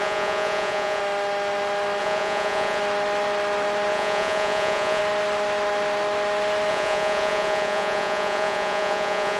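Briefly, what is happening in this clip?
Motor and propeller of a Multiplex Shark RC airplane whining steadily at almost constant pitch under power in flight, picked up close by a camera mounted on the plane, over a steady hiss.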